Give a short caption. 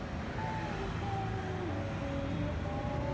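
Steady street traffic noise, with thin held tones wavering and sliding in pitch above it, sometimes two at once.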